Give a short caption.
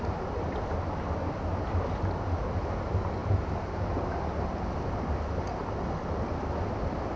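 Steady rushing noise of flowing stream water, with a strong low rumble underneath and no breaks.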